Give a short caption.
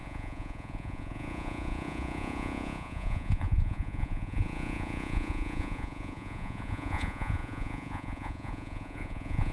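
Dirt bike engine running hard.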